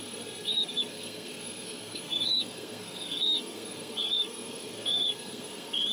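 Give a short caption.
Bald eagle chicks peeping for food.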